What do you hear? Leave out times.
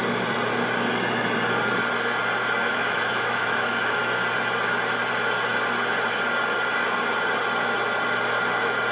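Steady static hiss from a Galaxy CB radio's receiver while the operator is off the mic.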